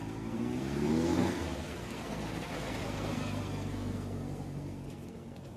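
A motor vehicle accelerating past in street traffic: its engine note climbs in pitch and is loudest about a second in, then gives way to a steady wash of traffic noise that fades toward the end.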